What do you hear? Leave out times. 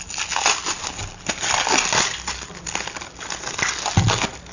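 Clear plastic stretch wrap being pulled and peeled by hand from a stack of comic books, crinkling and crackling irregularly, loud and soft by turns.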